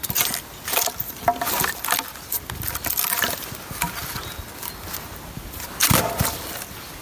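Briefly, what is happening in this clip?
Hatchet chopping dry wood into kindling.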